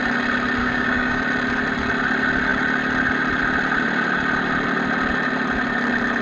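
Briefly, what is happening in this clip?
Onboard Mr. RC Sound V4.1 sound system playing a simulated P-51 Mustang engine start through the model's external speakers.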